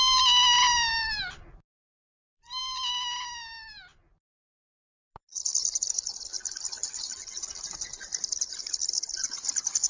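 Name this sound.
animals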